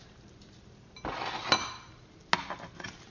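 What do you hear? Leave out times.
Metal serving spatula scooping baked macaroni and cheese from a glass baking dish onto a ceramic plate.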